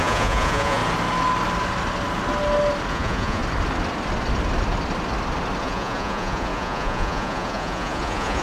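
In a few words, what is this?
bus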